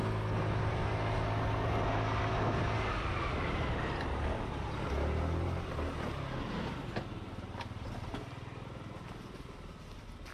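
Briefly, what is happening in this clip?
Small delivery motorcycle's engine running as the bike rides and slows to a stop.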